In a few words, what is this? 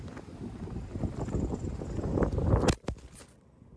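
wind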